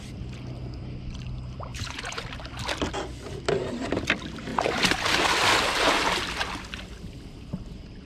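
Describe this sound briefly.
Big catfish thrashing and splashing at the water's surface as it is scooped into a landing net.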